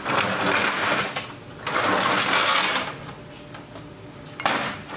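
Tracked snowblower drive chassis being turned around on a diamond-plate steel workbench: two spells of scraping and rattling as its rubber tracks and steel housing drag across the metal top. A single sharp clank comes near the end.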